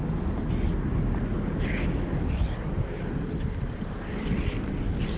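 Wind buffeting the microphone in a steady, gusting low rumble, over the engine of a high-roof campervan driving slowly across a gravel car park.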